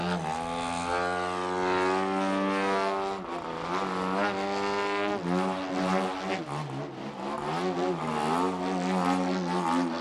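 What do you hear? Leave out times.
ZDZ two-stroke gasoline engine and propeller of a 39% Laser Z2300 aerobatic model plane in flight. Its pitch rises and falls again and again through the manoeuvres.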